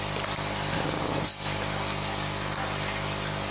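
Steady low hum of running aquarium equipment, with a few light clicks and a short hiss about one and a half seconds in.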